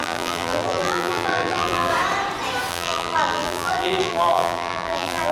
Soundscapes > Indoors
6 - Crianças conversando e brincando na escola - Kids talking and playing on school (brazilian portuguese)
Áudio gravado no Colégio Objetivo de Botafogo, na cidade do Rio de Janeiro (Rua Álvaro Ramos, n° 441) no dia 6 de outubro de 2022. Gravação originalmente feita para o documentário "Amaro: O Colégio da Memória", sobre o vizinho Colégio Santo Amaro, que fechou durante a pandemia. Crianças brincando e conversando, relativamente perto do microfone. Vozes de adultos (inspetores) aparecem ocasionalmente e há uma faxineira varrendo o chão. No final, falo que foi gravado no lugar onde as crianças estavam lanchando, onde havia poucas delas, a maioria já tinha subido para jogar futebol e brincar no parquinho. Foi utilizado o gravador Zoom H1N. // Audio recorded at the Objetivo School in the Botafogo neighborhood, in Rio de Janeiro, on the october 6th, 2022. Recording originally made for the brazilian documentary feature film "Amaro: The School in Our Memory", which tells the story of the Santo Amaro School, also located in Botafogo, but closed during the pandemic.
brasil, brasileiros, brazil, brazilians, broom, child, children, escola, infantil, kid, kids, kindergarten, patio, playground, playing, portugues, portuguese, school, shcool-yard, voices, vozerio, zoomh1n